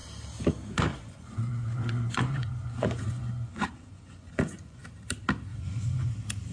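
Scattered sharp clicks and taps of small metal parts against the polymer frame of a CZ P-09 pistol as its hammer pin is worked free, the loudest about a second in, over a low hum that comes and goes.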